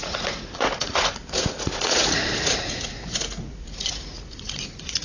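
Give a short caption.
Rummaging through parts packaging: plastic crinkling and rustling with small clicks and knocks.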